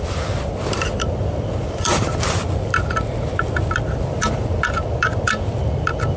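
Sharp clicks and taps from hand work on an Echo 7310 chainsaw's sprocket and clutch area, bar and chain off. Two loud single clicks, at the start and about one and a half seconds in, then a run of lighter clicks about two a second, over a faint steady low hum.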